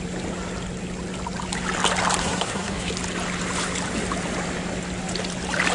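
Small waves lapping and trickling against the rocky shoreline, swelling about one and a half seconds in and again near the end, over a steady low hum.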